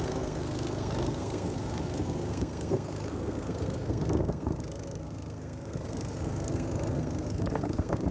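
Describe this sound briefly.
Small boat engine running steadily as the wooden boat moves across the lake.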